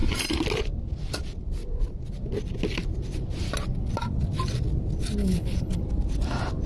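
A metal spoon scraping and clinking against an open tin can as food is scooped out: a run of short, irregular clicks and scrapes.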